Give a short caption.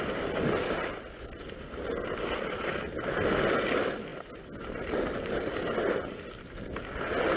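Skis carving down packed snow.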